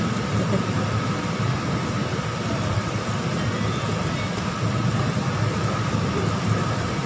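Steady low hum and rush of a ventilation fan, such as the grill table's overhead extractor hood, with a faint steady whine above it.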